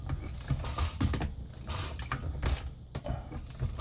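9mm brass cartridge cases clinking and rattling against each other and against metal in irregular bursts, typical of a motorized case feeder on a progressive reloading press tumbling brass into its drop tube.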